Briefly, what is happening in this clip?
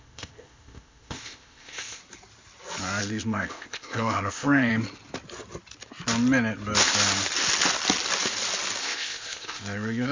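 Cardboard shipping box opened by hand: packing tape torn and peeled, flaps scraping and clicking.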